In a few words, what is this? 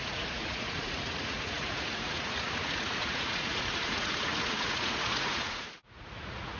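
waterfall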